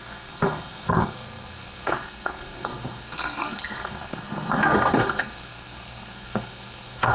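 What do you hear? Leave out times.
Toy finger BMX clacking and tapping on a wooden desk and ramp as it is ridden by hand: irregular sharp clicks and knocks.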